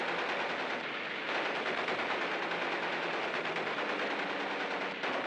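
Rapid machine-gun fire, continuous and dense, easing a little for about half a second about a second in.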